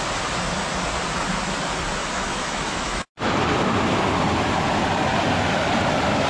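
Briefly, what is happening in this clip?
Rushing water of a mountain stream with small cascades, a steady hiss.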